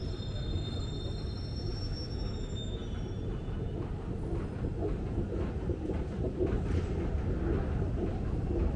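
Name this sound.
subway train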